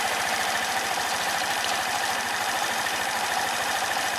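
Suzuki Address V125S scooter's single-cylinder four-stroke engine idling steadily with an even, rapid firing beat, running in good order.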